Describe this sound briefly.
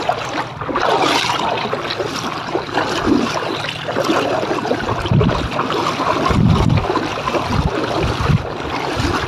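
Shallow seawater sloshing and splashing around wading feet, with soft thuds of steps.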